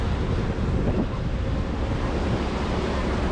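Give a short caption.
Wind buffeting the microphone over the steady wash of rough sea surf breaking against a concrete seawall.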